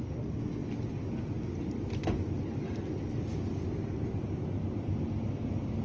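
Steady low rumble of grocery-store background noise, with one sharp click about two seconds in.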